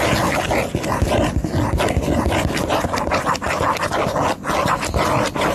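Fingers scratching and tapping on a Funko Pop box held close to the microphone: a dense, irregular run of small scratches and taps.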